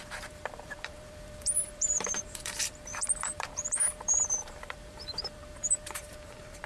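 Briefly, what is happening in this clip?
Irregular clicks and knocks of wooden model parts and small metal bolts and nuts being handled and fitted on a wooden workbench.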